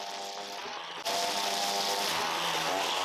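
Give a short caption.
Small gasoline engine of outdoor power equipment running steadily.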